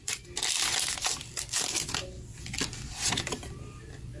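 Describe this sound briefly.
Foil trading-card booster pack wrapper being torn open by hand: a run of sharp crackles.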